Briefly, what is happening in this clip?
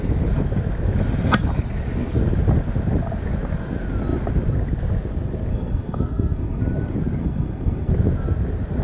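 Airflow buffeting an action camera's microphone in paraglider flight, a steady loud rumble with gusty swells.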